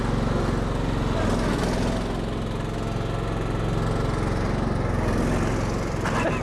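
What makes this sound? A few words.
riding mower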